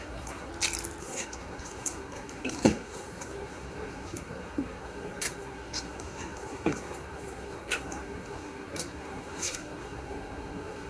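Close-miked mouth sounds of a person chewing spicy instant rabokki noodles: soft wet squishes and small clicks, with a louder click about two and a half seconds in and again around seven and a half, over a faint steady hum.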